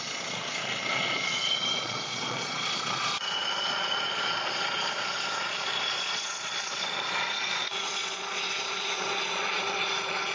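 Makita compact trim router running with a steady high whine, its bit cutting the square stock that the lathe spins down into a round 5/8-inch dowel as the router is slid along. The whine shifts slightly in pitch as the cut goes on.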